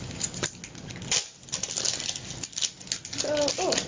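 Plastic wrapping of an L.O.L. Surprise toy ball crinkling and crackling in rapid small clicks as it is handled and peeled open.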